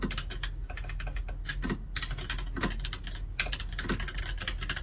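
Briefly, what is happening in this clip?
Continuous typing on a white mechanical keyboard: a steady, fast patter of key clicks and keycap clacks without pause.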